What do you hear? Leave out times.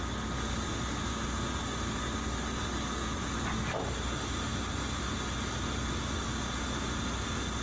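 Steady hiss around an idle Kitamura vertical machining center.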